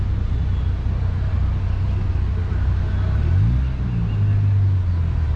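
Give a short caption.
City street traffic: cars and buses running past in a steady low rumble.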